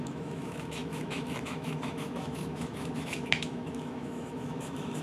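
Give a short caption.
Scissors trimming the edge of a cardboard piece: a string of faint, short snips over a steady low room hum.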